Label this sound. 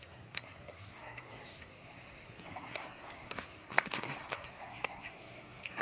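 wading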